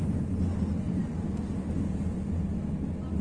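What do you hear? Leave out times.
71-623-02 (KTM-23) tram running along its track, heard from inside the car.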